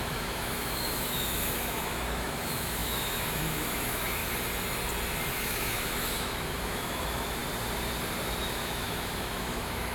Chiayi Station, TRA, Chiayi City - Station hall
Construction noise, Message broadcasting station, The sound is very loud air conditioning, Sony PCM D50 + Soundman OKM II
Chiayi City, Taiwan, 26 July, ~16:00